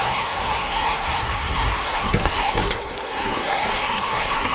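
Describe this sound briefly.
An e-bike's drive motor whines as the rider pedals.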